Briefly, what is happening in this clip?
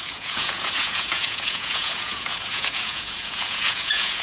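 Paper towel rustling and crinkling in the hands as a hand-fed lovebird chick's beak is wiped clean.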